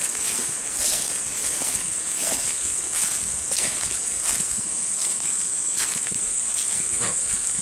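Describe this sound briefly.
Cicadas droning steadily at a high pitch.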